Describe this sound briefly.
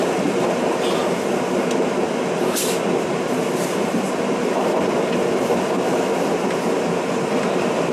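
R62A subway train running through a tunnel, heard from inside the front car: a steady loud rumble with the clatter of wheels over the rails.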